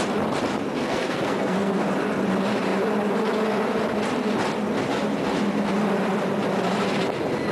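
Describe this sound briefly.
San Francisco cable car running along its track, with a steady low hum and frequent clattering and clacking throughout.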